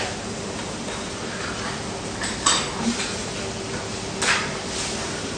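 A handful of light, separate clicks and taps from broad beans being peeled with a paring knife and dropped onto a metal tray, over a steady hum.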